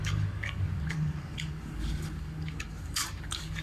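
A person chewing popcorn, with irregular crisp crunches.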